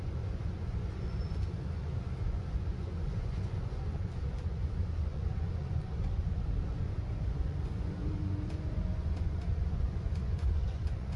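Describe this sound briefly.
A sightseeing bus in motion, heard from on board: a steady low rumble of ride and road noise, with faint whining tones that drift slowly in pitch.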